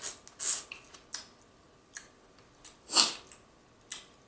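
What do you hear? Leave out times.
Eating snow crab legs close to the microphone: a string of short wet slurps, sucks and lip smacks as the meat is drawn out of the shells.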